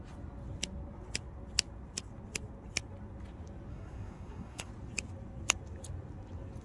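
Bantam chickens pecking at grass close by: about ten sharp, irregular beak clicks and snips, over a faint steady hum.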